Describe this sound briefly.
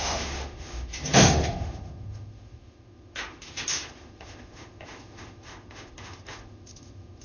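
Load'N'Go long-bed truck drawer rolling in and out on its bearing rails: several long rolling rumbles with sharp metal clunks, and runs of separate clicks and knocks in between.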